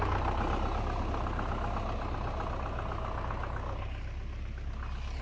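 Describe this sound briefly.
Belarus 510 tractor's diesel engine running steadily.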